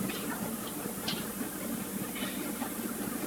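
Room tone: a steady low hum with a few faint, brief sounds over it.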